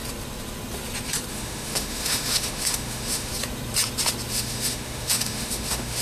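A deck of oracle cards being shuffled by hand: faint, irregular flicks and snaps of the cards, the sharpest about one and a half seconds in.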